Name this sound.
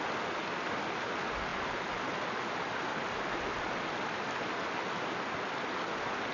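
stream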